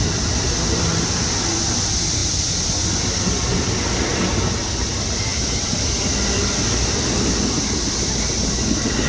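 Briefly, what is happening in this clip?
Amtrak Superliner bilevel passenger cars rolling past at close range: a steady, continuous noise of steel wheels running on the rails, heavy in the low end.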